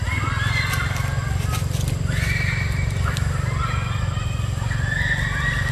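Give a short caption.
Macaques giving repeated high-pitched squealing calls, several in a row with slight rises and falls in pitch, over a steady low rumble.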